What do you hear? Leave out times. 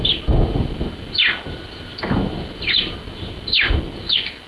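Great tit calling.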